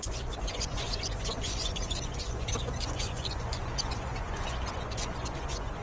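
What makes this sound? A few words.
power drill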